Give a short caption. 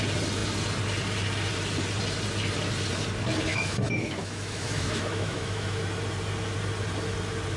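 Dishes being washed by hand at a kitchen sink: tap water running with a steady hiss, and scattered sharp clinks and clanks of glasses, cutlery and stainless-steel bowls being handled.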